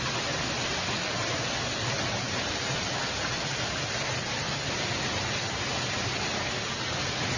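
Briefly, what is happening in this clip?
Heavy rain with rainwater pouring off a railway platform roof in sheets and streams, a loud, steady rushing hiss of falling and splashing water.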